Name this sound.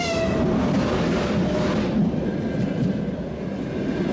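passenger train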